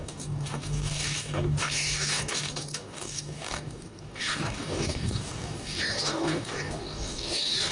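Irregular scraping, rubbing and small clicks of a thin hand tool working against polished metal fireplace trim, over a steady low hum.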